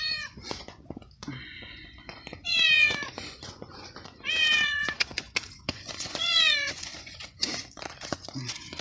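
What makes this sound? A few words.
cat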